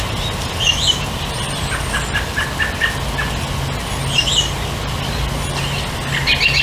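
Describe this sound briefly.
A flock of American robins calling: scattered chirps and downward-swooping notes.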